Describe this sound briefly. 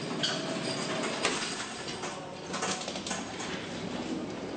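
Inside a 1967 Flohr-Otis traction elevator car as it travels: a steady rumble with rattles and several sharp clunks from the car and its doors.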